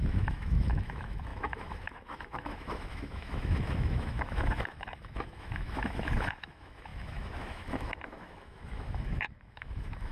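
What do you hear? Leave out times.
Mountain bike ridden downhill over a leaf-covered dirt trail: wind rushing over the microphone and tyres rolling through dry leaves, with frequent knocks and rattles from the bike as it hits bumps.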